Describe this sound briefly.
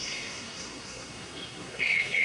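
Birds calling in the trees.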